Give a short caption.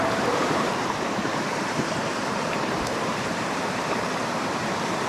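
A small mountain stream running over rocks and little cascades: a steady, even rush of water.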